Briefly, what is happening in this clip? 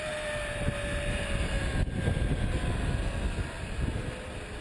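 Zipline trolley pulleys running fast along the steel cable, a whine of several tones that slowly falls in pitch as the rider slows toward the landing, over heavy wind rumble on the chest-mounted microphone.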